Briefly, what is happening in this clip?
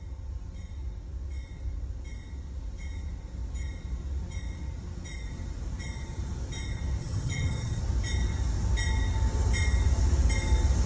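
Amtrak train arriving.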